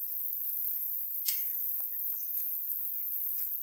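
Rural outdoor ambience: a steady, high-pitched drone of insects, with a few faint clicks.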